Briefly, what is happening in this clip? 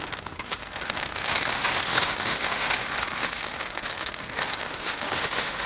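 Plastic window-tint film and its liner crinkling and rustling as the film is unrolled and handled against a wet windshield.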